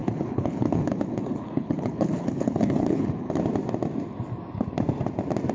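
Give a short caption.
Aerial fireworks display: a continuous barrage of shell bursts, with dense rapid pops and bangs packed closely together without a pause.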